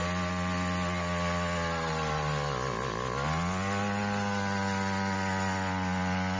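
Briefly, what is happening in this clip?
Motorized bicycle's small two-stroke engine held at high revs for a burnout, spinning the rear tyre on asphalt while the bike is held in place.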